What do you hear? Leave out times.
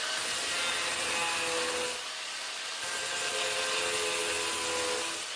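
Short scraping and rubbing strokes as ceramic tile is worked by hand.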